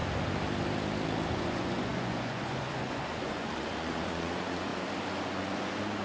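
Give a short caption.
Steady rushing of river water.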